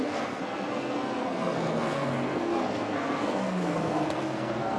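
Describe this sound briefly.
A field of winged sprint cars racing around the oval, their V8 engines running loud. The engine notes fall again and again, one car after another, as they lift off for the turns and go past.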